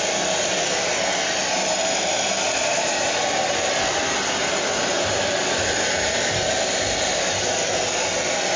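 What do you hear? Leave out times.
Hair dryer running steadily: a continuous, even rush of fan and air.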